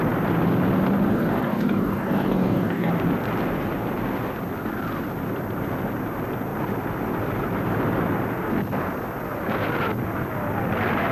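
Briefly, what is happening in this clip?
Battle noise laid over archival war footage: a continuous heavy rumble of explosions and engines.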